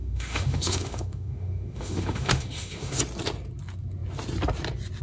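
Thin antique paper pages rustling and crackling as they are leafed through by hand, with a few sharper crisp flicks, the loudest about two and a half seconds in and another shortly after.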